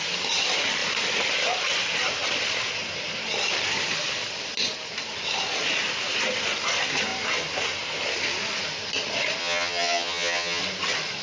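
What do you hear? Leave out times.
A spoon stirring chicken pieces and small onions as they sizzle in an aluminium pot, with repeated scraping and knocking against the pot's sides.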